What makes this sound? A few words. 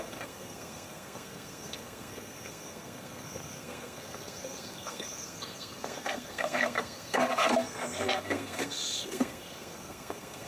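downspout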